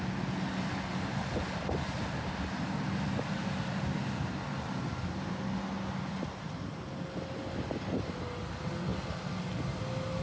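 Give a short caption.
Volvo EW160E wheeled excavator running, its diesel engine holding a steady hum as the boom, tilting grading bucket and upper structure are worked hydraulically.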